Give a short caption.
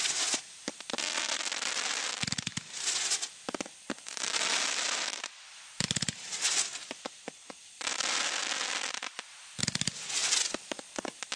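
Brothers Pyrotechnics Spin Devil, a 42-shot 500-gram fireworks cake, firing in volleys.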